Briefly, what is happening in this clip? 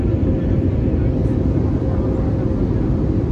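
Airbus A320neo cabin noise on final approach: a steady, loud rush of engine and airflow with a constant mid-pitched tone running through it.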